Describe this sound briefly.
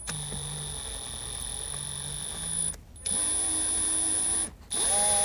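Power drill with a 3/8-inch bit drilling a hole through a plastic dashboard trim panel. The motor whines in several separate bursts as the trigger is pulled and released.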